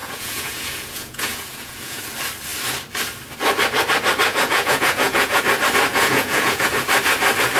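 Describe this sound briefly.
Soapy kitchen sponges squished in hands in a basin of foam.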